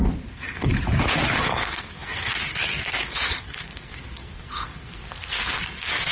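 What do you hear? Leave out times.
Tissue paper crinkling and rustling as a small dog paws and noses it, after a few scattered scuffs.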